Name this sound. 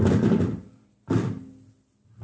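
step stool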